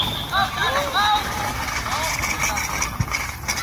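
Football players shouting and calling across the pitch, heard from the touchline, over a steady low rumble of wind on the microphone. A brief high peep comes right at the start, and a single thud about three seconds in.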